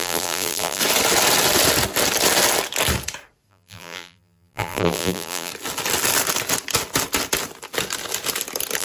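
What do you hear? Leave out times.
Plastic snack packet crinkling and tearing open as it is handled, with light knocks of hard snack sticks tipping onto a plate, broken by several short silences.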